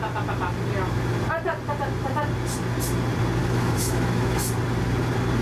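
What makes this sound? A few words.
shears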